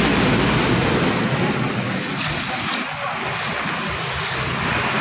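Rushing noise of a road vehicle passing and fading away, with a single knock about two and a half seconds in.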